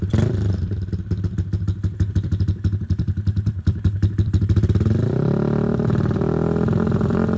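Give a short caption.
Yamaha LC135 single-cylinder four-stroke engine, bored out to 63 mm with a 28 mm manifold, breathing through an SCK M3 aftermarket exhaust.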